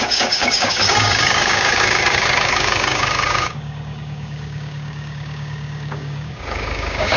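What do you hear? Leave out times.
JCB 3DX Eco backhoe loader's diesel engine running, idling and revving in turns.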